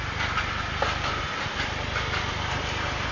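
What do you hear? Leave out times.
Battery-powered Plarail 800 Series Shinkansen toy train running on plastic track: a steady motor-and-gear whir.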